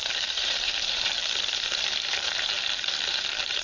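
Hot oil in an electric deep fat fryer sizzling steadily with dense fine crackling as mashed-potato spoon fries fry in the basket. The mash is breaking up and disintegrating into the oil.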